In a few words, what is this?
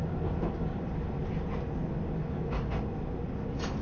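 diesel railcar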